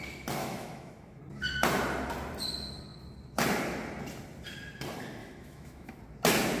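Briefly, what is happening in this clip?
Badminton rackets striking shuttlecocks in a drill.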